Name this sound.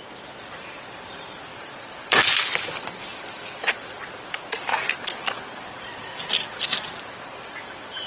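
air rifle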